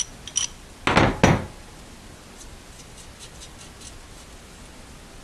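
A few light metallic clicks, then two loud knocks about a second in, as a steel T-handle socket wrench is put down on a wooden workbench. Then only faint ticking as a stud is turned by hand in the cylinder head.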